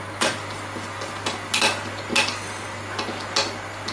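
A small screwdriver clicking and tapping against the screw terminals of a TPA3116D2 amplifier board: about eight sharp, irregular clicks, the loudest near the middle, over a steady low hum.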